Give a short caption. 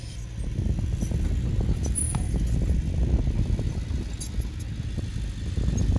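Diesel engine of heavy earthmoving machinery running with a low rumble.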